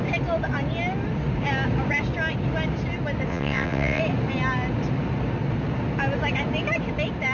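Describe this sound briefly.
A woman's voice, singing, over the steady road and engine noise of a car cabin on the move.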